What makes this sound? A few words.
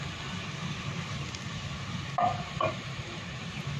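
frying onions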